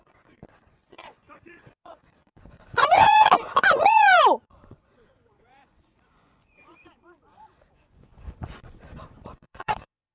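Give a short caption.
Shouts and calls from players and spectators at a children's football match on an open pitch.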